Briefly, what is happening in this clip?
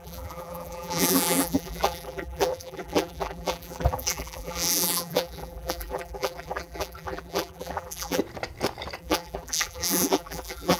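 Close-miked eating: crunchy bites and steady chewing, with about seven louder bites spread through.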